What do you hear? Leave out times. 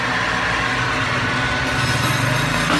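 Electric band saw running with a steady whine as it cuts steaks from a frozen grouper.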